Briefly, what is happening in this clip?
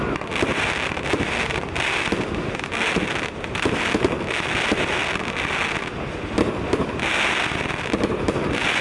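Crown Pyrotechnics 'Silver Lion to Happy Stars' 49-shot firework cake firing: a rapid, unbroken stream of launch pops and crackling.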